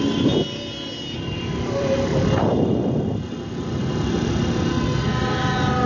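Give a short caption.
Several car horns honking in long held blasts over the running noise of vehicle engines in street traffic.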